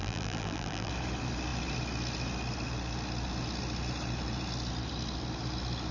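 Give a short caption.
Massey Ferguson 86 combine harvester running steadily while cutting barley: a low, even engine note with a high whining tone above it that wavers slightly in pitch.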